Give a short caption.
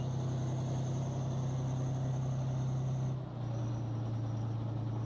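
Crawler tractor engine running steadily while the machine wades through deep water.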